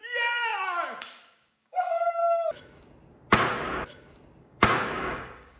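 A man's excited wordless shouts and laughter, then two sharp thuds about a second and a half apart, each with a fading ring.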